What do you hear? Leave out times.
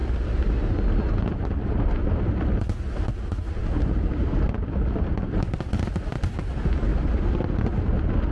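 Fireworks display: a dense, continuous barrage of aerial shell bursts, many overlapping bangs and booms over a steady low rumble.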